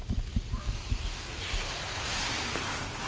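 Protective plastic film being peeled off a large privacy-filter sheet: a long, hissing peel that builds from about half a second in and eases off near the end.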